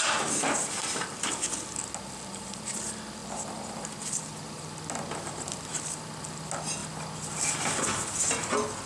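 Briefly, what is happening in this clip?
Gloved hands handling parts at the fuel filter inside a kerosene bullet heater.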